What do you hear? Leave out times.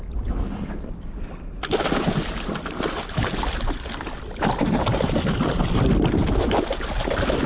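Water splashing and sloshing against a fishing kayak's hull, with wind rumbling on the microphone.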